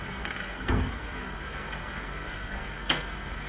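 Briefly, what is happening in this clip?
00-gauge model trains running on a double-track helix.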